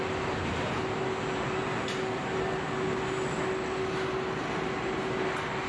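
Steady machinery noise of a car body assembly line: a constant hum with a held mid-pitched tone, and two brief sharp ticks, one about two seconds in and one near the end.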